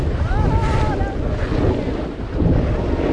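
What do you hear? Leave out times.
Wind buffeting the microphone of a camera carried by a skier moving downhill, a steady loud rumble mixed with the hiss of skis on snow.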